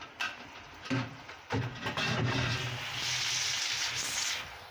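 Boiled tripe pieces dropped by hand from a metal colander into a pan of hot mustard oil and onions: a few knocks and clatters, then a steady sizzle for about a second and a half as they are turned with a spatula.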